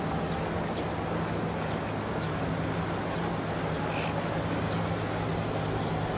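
Sightseeing boat's engine running steadily: a constant low hum over a wash of water and air noise.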